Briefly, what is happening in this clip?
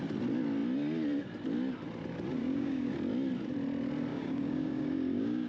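Dirt bike engine heard from on the bike, revving up and down with the throttle while riding a rough trail.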